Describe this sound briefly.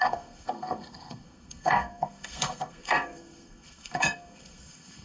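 Metal brake pad clips being pressed and snapped into a rear caliper bracket: a series of sharp metallic clicks and knocks, each ringing briefly.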